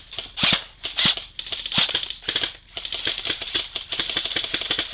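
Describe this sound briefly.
Airsoft gun firing.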